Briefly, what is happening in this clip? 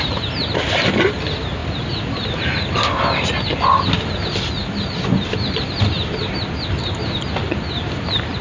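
Chickens nearby.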